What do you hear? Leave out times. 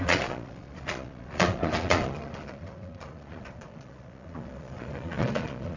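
Caterpillar 320D L long-reach excavator working: its diesel engine runs with a steady hum while the hydraulics move the arm and bucket through soil.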